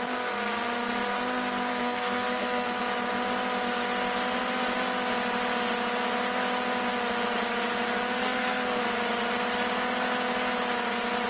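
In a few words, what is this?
drone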